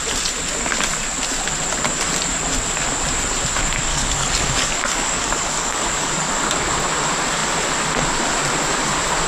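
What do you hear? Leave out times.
Bicycle tyres rolling along a dirt farm trail: a steady crunching haze with scattered small ticks and crackles, under a steady high-pitched tone.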